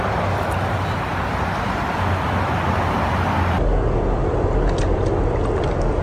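Shallow rocky stream running steadily, with a low rumble underneath. The sound shifts abruptly about three and a half seconds in, and a few light water ticks and splashes follow as a hand holds a trout in the current.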